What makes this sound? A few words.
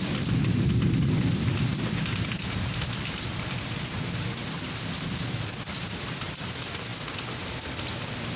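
thunderstorm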